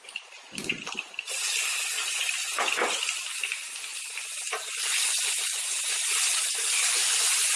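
Spice paste sizzling in hot oil in a wok, a steady hiss that begins after a few light knocks and grows louder about four and a half seconds in.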